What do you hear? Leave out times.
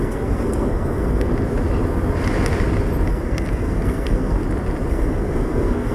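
Engine and tyre noise of a car driving along a wet country lane, heard from inside the cabin.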